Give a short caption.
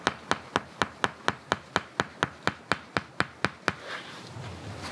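A hatchet knocking a hand-carved wooden tent peg into the ground.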